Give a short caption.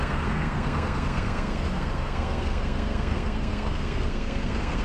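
Steady city road traffic: cars and a city bus passing on the road beside the sidewalk.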